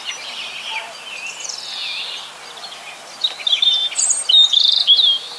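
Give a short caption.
Dawn chorus of several garden songbirds: overlapping songs and calls made of quick high phrases and downward-sweeping notes.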